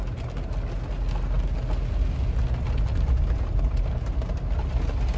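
Cabin noise of a Mahindra Thar diesel automatic driving on a wet road: a steady low rumble of engine and tyres, with rain ticking faintly on the windscreen.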